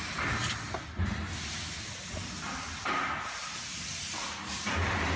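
Side-channel ring blower, the vacuum pump of a CNC router, running with a steady airy hiss. A few dull knocks from handling come through over it.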